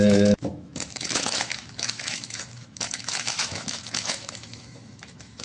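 Plastic fortune-cookie wrapper crinkling in uneven bursts as it is worked open by hand, with a brief pause about two and a half seconds in.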